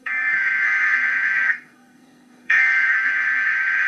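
Alarm buzzer sounding a warning in long, steady blasts: two buzzes of about a second and a half each, a second apart.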